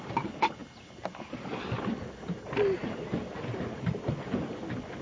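Pedal boat underway on a pond: water churning from the paddle wheel with a steady wash and irregular small knocks and creaks from the boat.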